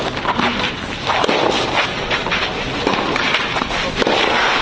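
Tennis rally on a clay court: a ball struck back and forth by racquets, making several sharp pops about a second apart over steady background noise.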